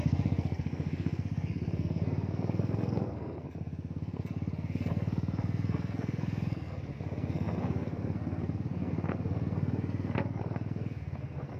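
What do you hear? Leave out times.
Motorcycle engine running under way with a rapid, even pulse.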